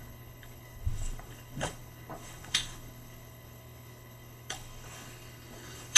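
Mouth sounds of a person tasting hot sauce off a spoon: a few scattered lip smacks and clicks over a low room hum.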